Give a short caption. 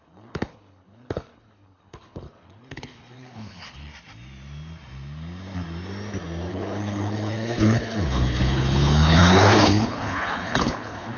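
A TDI turbodiesel car tuned for pops and bangs, revving up and down with strings of sharp exhaust bangs.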